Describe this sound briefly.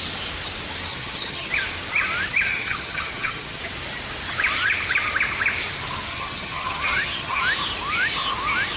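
Steady rain falling with birds calling over it.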